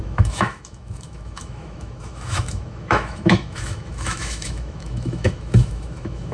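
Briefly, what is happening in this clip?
Chef's knife slicing bell peppers on a wooden cutting board: irregular knocks of the blade striking the board, with a few short pauses between runs of cuts.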